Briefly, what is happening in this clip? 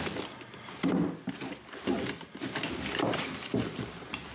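Handling noise of a folded Cliq compact camping chair and its fabric strap: irregular rustling with clicks and knocks.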